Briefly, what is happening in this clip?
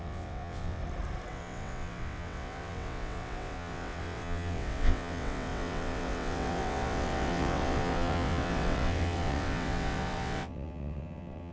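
Fendt 939 Vario tractor's six-cylinder diesel running under load while pulling a strip-till toolbar. It comes close and goes past.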